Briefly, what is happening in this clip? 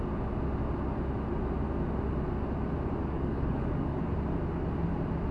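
Steady road and engine noise of a car driving through a road tunnel, heard from inside the cabin: a constant low rumble with a faint hum.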